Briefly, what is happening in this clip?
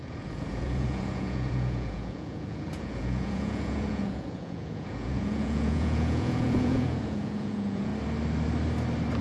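Cummins ISC diesel engine of a 1999 NovaBus RTS transit bus, heard from inside the bus.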